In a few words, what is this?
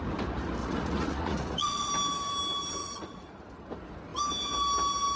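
steam whistle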